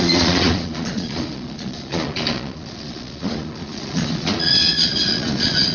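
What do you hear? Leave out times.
Sectional garage door pushed up by hand with its opener disengaged, the rollers rumbling and rattling along the metal tracks.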